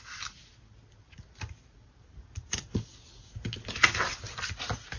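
Light taps and clicks of fingers and a paper sticker being pressed onto a planner page, with a short paper rustle about four seconds in.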